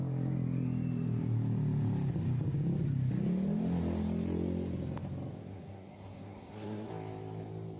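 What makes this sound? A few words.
vehicle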